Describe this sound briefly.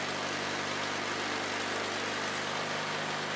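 Mighty Mite bandsaw mill running steadily, its engine driving the band blade through a spruce cant.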